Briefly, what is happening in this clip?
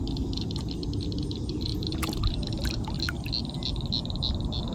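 Light water sounds as a smallmouth bass is lowered into shallow water by hand, over a steady low rumble.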